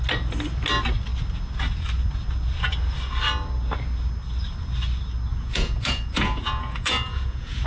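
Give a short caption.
Irregular metallic clicks and knocks of hardware and hand tools being worked on a car's front strut-to-knuckle mount.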